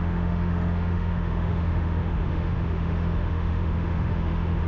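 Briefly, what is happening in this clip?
Motorbike engine running as the bike rides along a street, heard from the rider's seat with wind and road noise.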